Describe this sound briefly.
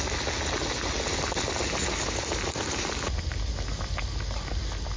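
Wok of water with pig trotters boiling over a wood fire, bubbling steadily with scattered small crackles.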